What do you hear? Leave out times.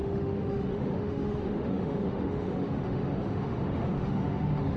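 MAN NG312 articulated city bus under way, heard from inside: steady diesel engine and running noise.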